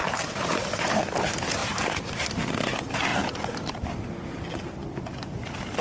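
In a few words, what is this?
cat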